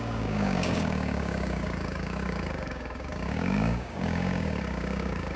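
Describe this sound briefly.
Diesel tractor engine working under load while stuck in deep mud.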